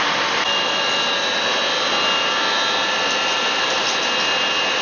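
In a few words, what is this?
egg grading machine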